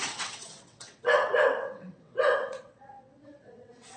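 A dog barking twice, two short barks about a second apart, after the rustle of cloth and plastic being handled fades out.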